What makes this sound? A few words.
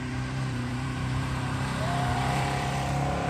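off-road vehicle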